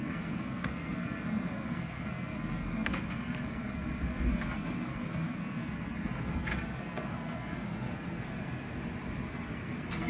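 Steady low hum and rumble inside the cab of a JR Central 313 series electric train standing at a station platform, with a few faint clicks. A thin high tone starts near the end.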